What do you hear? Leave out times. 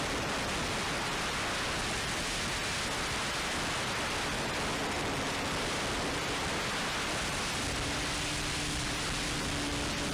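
Control-line model airplane in flight, heard from a camera on its fuselage: a loud, distorted rush of wind over the microphone with the plane's motor running steadily underneath.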